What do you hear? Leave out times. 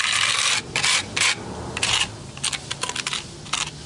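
Putty knife scraping across rough asphalt, spreading and flattening freshly applied crack filler.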